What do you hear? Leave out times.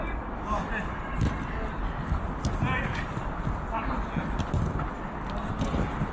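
Small-sided football being played on artificial turf: scattered sharp thuds of the ball being kicked and players' shouts.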